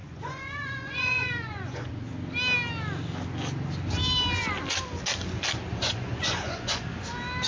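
A little ginger cat meowing repeatedly, each meow rising and falling, about five times, with a young white cat meowing once near the end. Between them, a quick run of sharp clicks is the loudest thing, over a steady low hum.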